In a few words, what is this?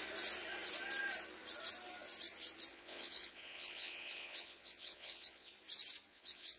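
bird chicks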